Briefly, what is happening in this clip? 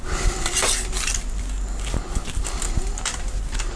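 Scattered clicks and knocks from a ring-light tripod stand as its telescoping sections and locking knobs are loosened, pulled out and tightened.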